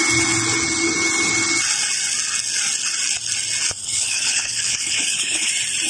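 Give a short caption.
Snack-food extrusion line machinery running.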